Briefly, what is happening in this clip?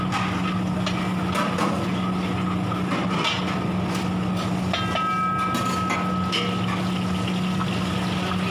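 Bay leaves and whole spices sizzling in hot oil in a large kadhai, over a steady low hum.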